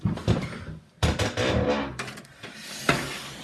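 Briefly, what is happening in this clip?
Handling noise of cables being plugged into a desktop computer: scattered clicks and knocks.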